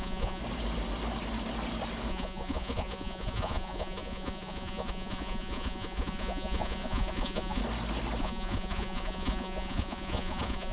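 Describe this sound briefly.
Underwater sound inside an aquarium tank: a steady rush of moving water with a fine bubbling crackle, over a low, steady hum.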